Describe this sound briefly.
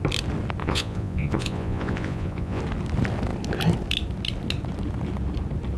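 Screwdriver tightening the side plate screws of a Smith & Wesson Model 29 revolver.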